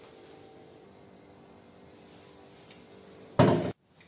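Low steady room hum. Near the end comes a short, loud burst of noise that is cut off abruptly at an edit.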